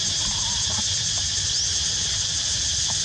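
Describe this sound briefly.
Steady high-pitched insect chorus droning without a break.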